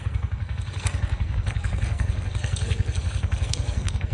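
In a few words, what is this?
engine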